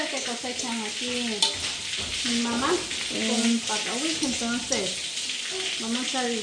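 Diced tomato, onion, celery and sweet pepper sizzling in a hot stainless steel pan as they are stirred with a fork, with scattered clicks of the fork against the metal. A voice sounds quietly underneath.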